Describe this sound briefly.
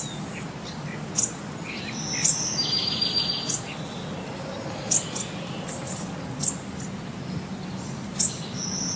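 Birds chirping outdoors.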